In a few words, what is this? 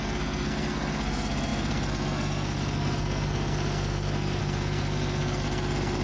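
washing machine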